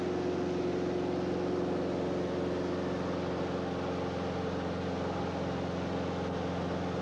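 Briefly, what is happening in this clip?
Light aircraft's piston engine and propeller droning steadily, heard from inside the cabin in cruise flight.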